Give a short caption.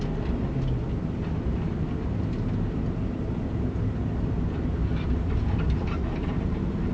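Honda Civic Type R EP3's 2.0-litre four-cylinder engine heard from inside the cabin, pulling hard as the car accelerates onto the circuit. Its pitch climbs and drops back at each gear change.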